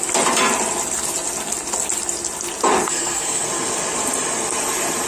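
Fish curry simmering in a pan with a steady low sizzle. There are two knocks about half a second in, then a sharp clank as a glass lid is set on the pan just before three seconds.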